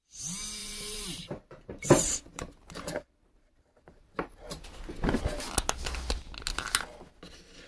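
Jeweller's micromotor handpiece whining up and back down, then its bit grinding and scraping against a small brass piece in uneven strokes that fade out near the end.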